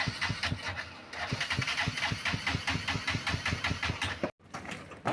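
Motorbike engine idling close by, an even putter of regular beats. The sound drops out for a moment about four seconds in.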